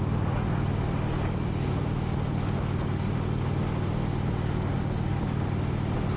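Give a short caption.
2017 Indian Chief Vintage's big air-cooled V-twin running steadily at cruising speed, with wind and road noise.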